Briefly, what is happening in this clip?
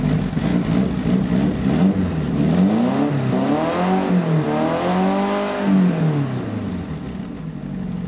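Citroën Axel 1.3-litre air-cooled carburetted flat-four engine idling steadily.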